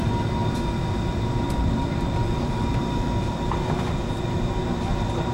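Electric rack railway train of the Bavarian Zugspitze Railway climbing at a steady speed: a steady rumble with a constant high whine and a few light clicks.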